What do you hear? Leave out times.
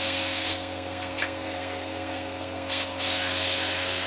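Gravity-feed air spray gun hissing steadily as it sprays paint onto a car panel.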